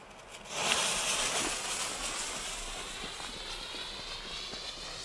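Two Weco Glittering skyrockets hissing as they ignite after being lit by gas torches. The hiss starts about half a second in and slowly fades.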